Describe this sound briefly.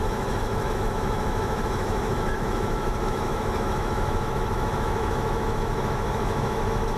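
1989 Mack Superliner's E9 V8 diesel running steadily while the truck drives at road speed, heard from inside the cab.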